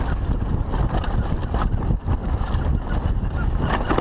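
Wind rushing over the microphone and a steady rumble and rattle from a Lapierre Spicy 516 mountain bike ridden fast down a rough dirt track, with short knocks as it hits bumps.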